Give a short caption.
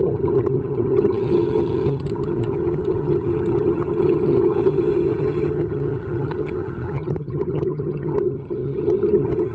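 Underwater sound of a scuba dive: a steady low drone.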